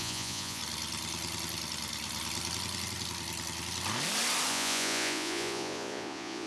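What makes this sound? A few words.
car engine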